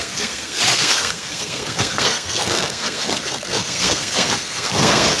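Cloth rustling and rubbing against the phone's microphone as it is handled, in uneven scraping strokes, the loudest about a second in and near five seconds.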